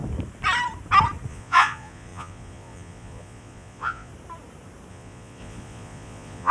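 A puppy yapping in short, high-pitched yaps: three in quick succession, a fainter one a couple of seconds later, and the loudest near the end.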